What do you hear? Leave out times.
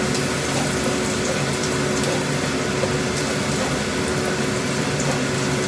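Minced garlic frying in oil in a nonstick wok, sizzling steadily while a spatula stirs it, with a few light clicks of the spatula on the pan. A steady hum with a constant tone runs underneath.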